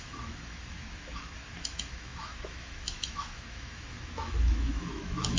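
Computer mouse clicks: a few sharp clicks, mostly in quick press-and-release pairs, spaced a second or so apart, over a low steady hum that swells near the end.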